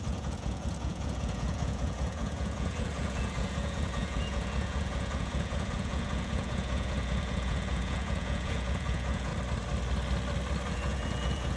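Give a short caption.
Horizontal single-cylinder diesel engine of a công nông three-wheeled farm truck idling steadily, an even rapid putter of firing strokes.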